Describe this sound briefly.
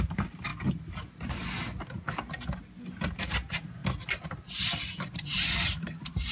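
3D-printed PLA plastic parts rubbing, scraping and clicking against one another as they are handled and pushed into place.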